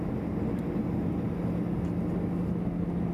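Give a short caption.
Steady cabin noise inside an Airbus A319 on its approach: the hum of its underwing jet engines and the rush of air, with a steady low drone.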